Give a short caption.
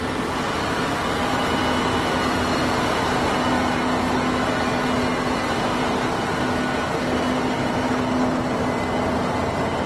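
Fendt 724 Vario tractor running steadily under load, pulling an Edenhall 754 four-row trailed sugar beet harvester with its lifting and cleaning machinery working, and a steady hum.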